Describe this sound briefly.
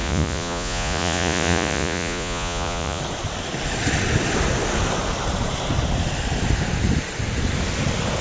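Small waves breaking and washing up a pebble beach.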